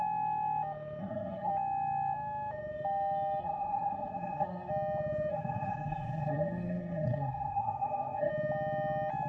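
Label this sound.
crossing alarm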